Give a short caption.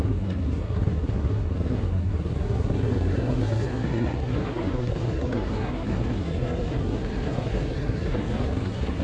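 Motorcycle engine running steadily under way, its low note strong, with wind rushing over the microphone.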